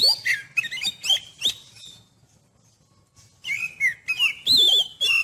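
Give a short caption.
Oriental magpie-robin (kacer) singing: three bursts of rapid, varied whistled phrases, separated by short pauses.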